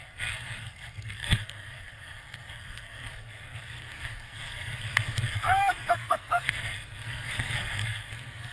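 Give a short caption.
Skis hissing through deep powder with wind rushing over a body-worn action camera's microphone. A few short whoops from the skier rise and fall in pitch over the noise, one of them a quick string of yelps.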